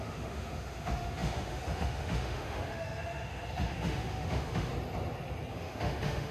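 JR East E231 and E233 series electric multiple-unit train passing through a station: a steady heavy rumble with repeated clacks of the wheels over rail joints, and a faint whine above it.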